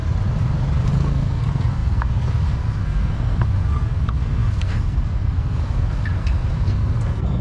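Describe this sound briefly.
Meat cleaver chopping grilled pork on a chopping board.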